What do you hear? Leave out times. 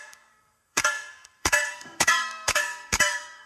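Suppressed KelTec P17 .22 LR pistol firing through an OSS Rad 22 suppressor: about ten shots.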